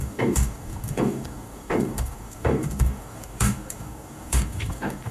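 Computer keyboard typing: separate keystrokes at an uneven pace, about one or two a second, a few of them louder clacks.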